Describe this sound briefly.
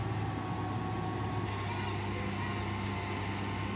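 Tipper truck's diesel engine running with a steady low drone as the truck works its way up a muddy slope, with voices over it.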